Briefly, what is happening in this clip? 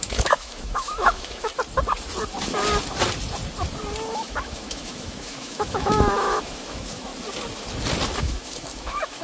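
Chickens clucking.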